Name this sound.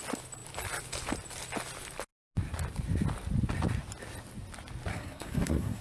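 footsteps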